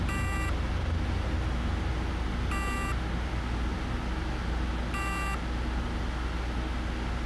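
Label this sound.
hard drive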